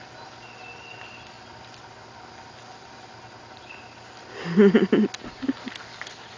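Small dog vocalizing in a quick burst of several short, loud sounds about four and a half seconds in.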